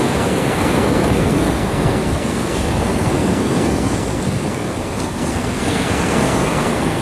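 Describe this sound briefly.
Sea waves washing ashore.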